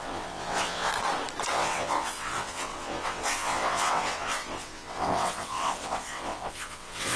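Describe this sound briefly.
Frosty white ice crackling and crunching as a crumbly block is handled and broken, with scattered sharp crackles.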